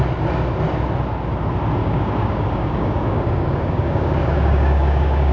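Nashorn tank destroyer's engine running as the tracked vehicle drives slowly on its steel tracks, a steady mechanical drone with track and running-gear noise; the low engine drone grows stronger about three and a half seconds in.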